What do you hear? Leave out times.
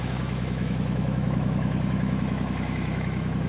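Sikorsky S-76A twin-turbine helicopter in flight: a steady low drone from the rotors under a broad rushing sound.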